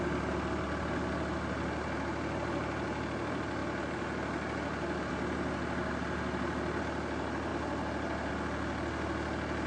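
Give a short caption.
Ford 4600 tractor's three-cylinder engine running steadily while the front loader's hydraulic valve levers are worked to raise the arm and clam bucket.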